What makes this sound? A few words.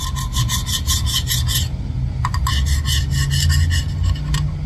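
gasket scraper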